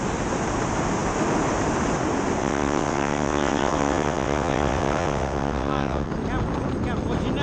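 Steady wind rushing over the camera microphone under an open tandem parachute canopy, with short bits of voice breaking through, more of them near the end.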